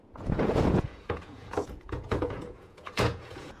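Household objects being handled and set down: a loud scraping rustle about half a second in, scattered light knocks and clicks, and a sharp knock a little after three seconds.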